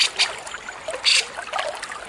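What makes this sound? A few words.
bulbul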